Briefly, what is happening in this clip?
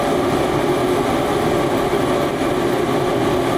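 Cremation furnace burning.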